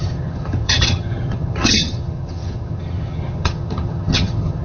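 Tongue-and-groove pliers clinking and clacking as they are set on and worked around a plastic sink drain nut. A few sharp clicks, the loudest about two seconds in.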